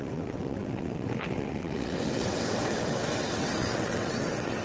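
Ocean surf breaking and washing up a sandy beach, with wind buffeting the microphone. A single brief sharp sound stands out about one and a half seconds in.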